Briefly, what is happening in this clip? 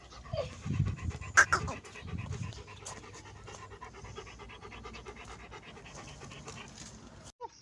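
A large Kohati Gultair dog panting.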